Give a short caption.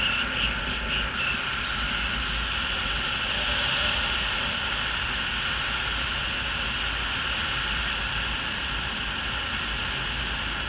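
Wind rushing over an action camera's microphone during a skydive descent: a steady rushing noise that swells slightly now and then.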